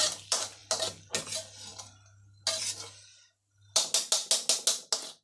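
Metal spatula scraping and clinking against a wok while stir-fried berries are scooped out. About four seconds in comes a quick run of taps, knocking off food that sticks to the spatula.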